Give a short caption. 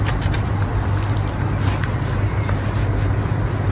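A microfibre cloth rubbing and rustling over a car's alloy wheel rim in soft, scratchy wipes, as the rim is buffed dry after a waterless wash spray. A steady low hum runs underneath.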